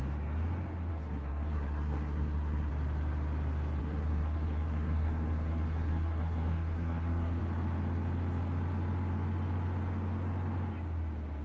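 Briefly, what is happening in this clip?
Bristol VR double-decker bus's diesel engine running, heard from inside the lower saloon.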